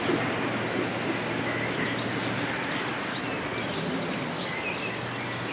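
Swift river current rushing steadily past the bank, with a few faint bird chirps.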